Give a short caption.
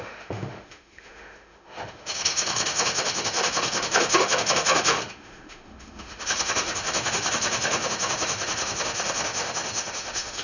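Sandpaper rubbed by hand along the edge of a model ship hull part, in fast, even strokes.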